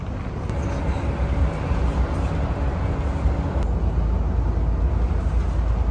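Volvo 9600 coach's engine running as the bus pulls away, a low rumble with a steady hum that fades about three seconds in.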